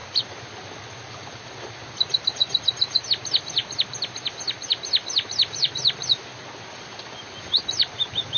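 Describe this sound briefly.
White-headed munia singing.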